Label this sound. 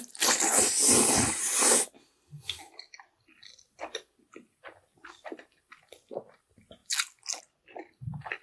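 eating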